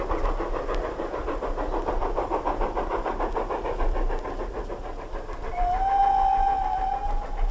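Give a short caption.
GWR 'King' class four-cylinder 4-6-0 steam locomotive hauling an express.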